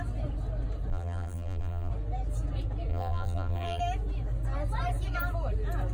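Electric metro train running at speed on an elevated track, heard from inside the front of the car as a steady low rumble, with voices talking over it.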